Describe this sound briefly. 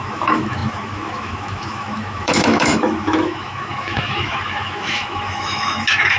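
A cooking spoon scraping and knocking against a non-stick pan while stirring chopped onions frying in oil: a run of short clicks and scrapes.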